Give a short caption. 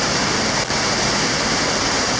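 Underground waterfall in a cave: water pouring and splashing in a loud, steady rush.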